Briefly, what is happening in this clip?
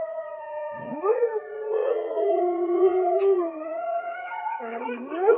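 A husky howls in long, sliding howls, joined by a wolf pack howling from a TV, so that several howls overlap at different pitches.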